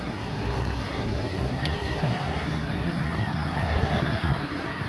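Steady low engine rumble of a running motor vehicle.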